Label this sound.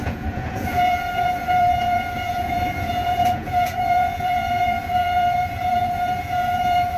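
train horn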